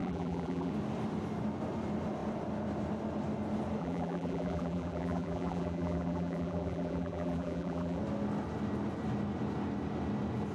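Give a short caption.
Scania N113DRB double-decker bus, heard from on board, its rear-mounted 11-litre six-cylinder diesel running steadily with a constant drone and body rumble.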